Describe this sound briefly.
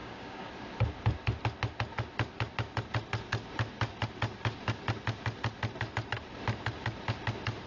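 A metal tool tapping lightly and rapidly on the top of a fuel injector, knocking a new filter basket into its inlet.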